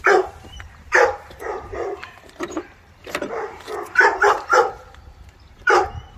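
Big dogs barking repeatedly, a bark every second or so, some in quick pairs.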